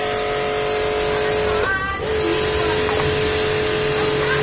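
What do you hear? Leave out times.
Electric pressure washer running with a steady whine, its water jet hissing against the car body.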